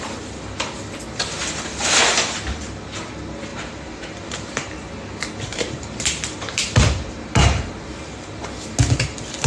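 Kitchen handling noises as things are picked up and set down at a stone countertop: scattered light clicks, a short rustling hiss about two seconds in, and several sharp knocks in the last few seconds.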